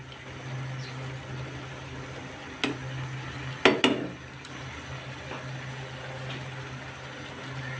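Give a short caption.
Prawn and kochur loti curry bubbling and sizzling in a frying pan as the masala is fried down.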